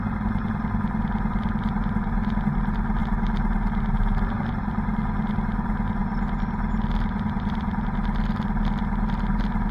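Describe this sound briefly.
Motorcycle engines running at low speed in a slow-moving column of motorcycles, heard from on board one of the bikes.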